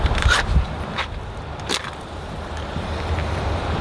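A few small handling clicks, then a wooden match struck sharply on its matchbox about one and a half seconds in to light a sterno can of gel fuel, over a steady low rumble.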